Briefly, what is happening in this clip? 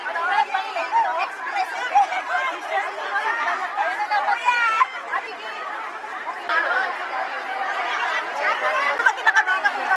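A crowd of many people chatting at once, their voices overlapping into an unbroken babble.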